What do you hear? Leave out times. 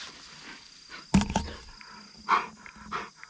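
Bernese Mountain Dog giving low play-growls while mouthing a person's hand.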